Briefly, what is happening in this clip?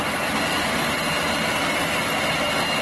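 Scarab road sweeper on a Volvo truck, running as it sweeps fallen leaves: a steady noise of engine, sweeping gear and the turning side brush, with a faint high whine.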